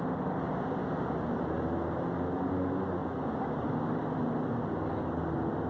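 Steady drone of engines and traffic in the city, with low engine tones that waver slightly in pitch.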